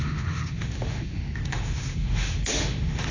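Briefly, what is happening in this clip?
Paper banknotes and plastic binder pages and sleeves rustling and crinkling as they are handled.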